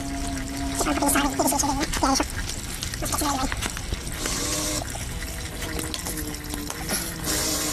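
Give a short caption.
Bicycle tyre being pushed onto its rim by hand, the rubber scuffing against the rim.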